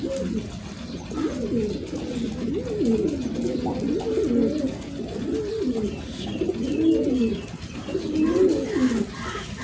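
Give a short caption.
A flock of domestic high-flying pigeons cooing, several birds overlapping in a continuous run of rising-and-falling coos.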